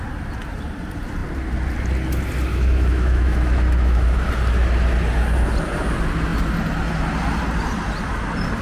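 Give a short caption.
Road traffic on a street: a steady hiss of cars going by.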